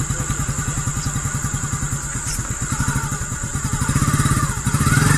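Hero motorcycle's single-cylinder engine running at low revs, an even rapid putter, growing louder for about the last second and a half as the revs rise a little.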